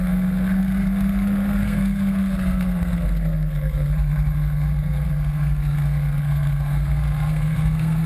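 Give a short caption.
Caterham Classic's engine pulling hard on track, heard from the open cockpit with wind and road noise. Its note climbs steadily, dips briefly several times, and climbs again as the car is driven round the lap.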